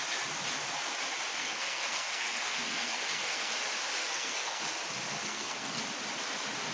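Motorised Lego trains running on plastic track: an even, steady whirring hiss of motors and wheels, with no distinct clicks.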